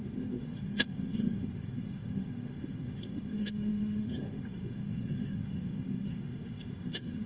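Three sharp shots from a .22-calibre gun: one about a second in, the loudest; a fainter one near the middle; and one near the end. A steady low rumble runs underneath.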